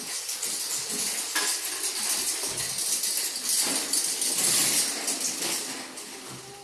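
Metal shopping carts rattling and clinking as they roll over a tiled floor, with many small metallic clicks over a steady hiss of store noise.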